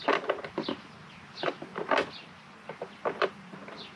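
Plastic egg-turner rollers and the clear plastic incubator tray clicking and rattling as the rollers are pressed into place: a handful of short sharp clicks, the loudest a little past two seconds in.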